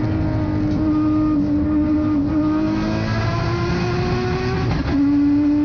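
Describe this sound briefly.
Audi S4 quattro's turbocharged and supercharged 3.0-litre V6 TFSI race engine heard from inside the cockpit, running hard at high revs. Its pitch climbs through each gear and drops sharply at the shifts and lifts, several times over.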